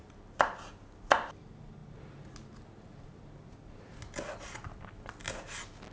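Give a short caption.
Kitchen knife cutting garlic on a plastic cutting board.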